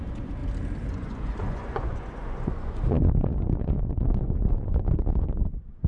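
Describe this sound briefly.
A car driving, its engine and tyre rumble heard from inside the cabin, with a few sharp knocks.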